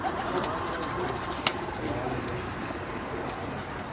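A flock of domestic pigeons cooing, many calls overlapping into a steady background, with a single sharp click a little before halfway through.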